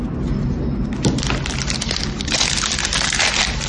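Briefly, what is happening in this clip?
Foil wrapper of a Magic.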